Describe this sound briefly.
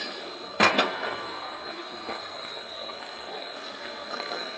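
Stamping press in a factory with its machinery running: a steady hum with a thin high whine.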